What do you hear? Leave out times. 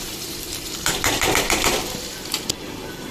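Spatula stirring a simmering curry in a pot.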